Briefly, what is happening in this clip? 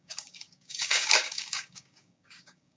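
A hockey card pack's wrapper being torn open by hand.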